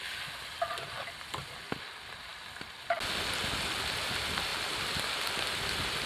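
Food frying in skillets over a campfire: a soft sizzle with the clicks and scrapes of a utensil against the pan, then, a little past a third of the way in, a louder, steady sizzle of a burger patty frying in a skillet with pasta and vegetables.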